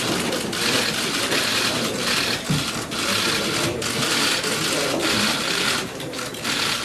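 Many camera shutters firing in rapid bursts, overlapping into a dense clatter of clicks, with a few brief lulls in the last few seconds.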